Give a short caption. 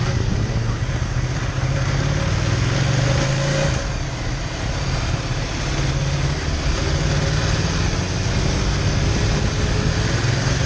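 A 1262 cc motorcycle engine running under way, its low hum rising in pitch several times as the bike accelerates, heard from the rider's seat with traffic around it.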